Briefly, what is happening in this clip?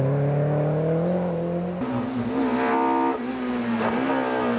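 Racing cars climbing a hill-climb road one after another, their engines revving up and dropping back at each gearshift as they pass.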